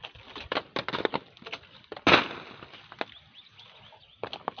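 Plastic tarpaulin rustling and crackling as it is handled, with scattered sharp crackles and one loud crack a little over two seconds in.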